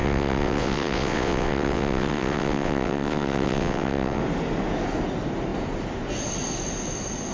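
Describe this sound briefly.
NYC Subway R211A train departing a station.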